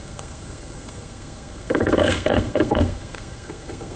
Lithuania, Vyzuonos, singing trees
some windfall and here are many pine-trees rubbing against each other